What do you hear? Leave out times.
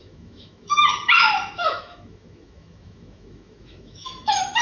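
Small white dog making high-pitched whining cries, left alone by its owner: the distress of separation anxiety.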